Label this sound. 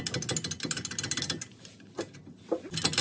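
ratchet wrench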